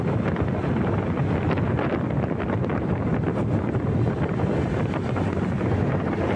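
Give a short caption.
Steady rush of wind buffeting the microphone on a moving Honda Click 125i scooter, with the scooter's running and tyre noise on the concrete road blended underneath.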